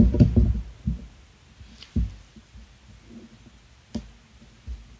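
Soft knocks and rubbing of hands moving hexagonal leather panels on a tabletop for about the first second. Then a few single light ticks of a felt-tip marker dotting stitch-hole positions on the leather.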